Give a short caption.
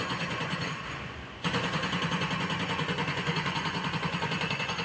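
Hydraulic rock breaker on an excavator hammering rock in fast, even blows.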